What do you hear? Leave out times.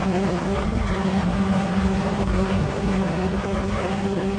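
Quadcopter drone's motors and propellers buzzing in flight: a loud, steady hum with a higher whine above it and a hiss of rushing air.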